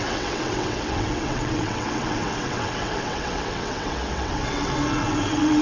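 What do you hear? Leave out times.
Bombardier Voyager diesel-electric multiple unit passing slowly along a platform: its underfloor diesel engines run and its wheels rumble on the track.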